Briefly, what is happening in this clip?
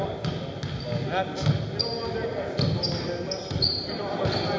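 Basketballs bouncing on a hardwood gym floor, with players' voices echoing in the large hall.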